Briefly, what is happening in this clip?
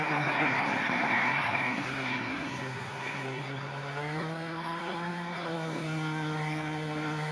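Yamaha SuperJet stand-up jet ski's two-stroke engine running under way, its pitch rising and falling with the throttle.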